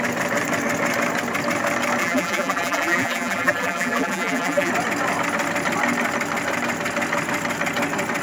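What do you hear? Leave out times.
Belt-driven tobacco cutting machine running steadily, its electric motor humming under a fast, even mechanical clatter from the cutter.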